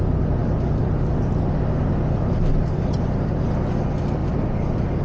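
Steady low drone of a lorry's engine and tyre noise heard inside the cab while cruising at motorway speed, with one brief louder bump about two and a half seconds in.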